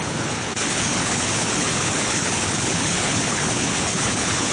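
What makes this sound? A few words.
river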